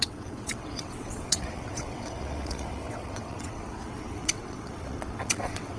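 A person chewing and eating, with a few sharp, irregular mouth or spoon clicks over a steady low background rumble.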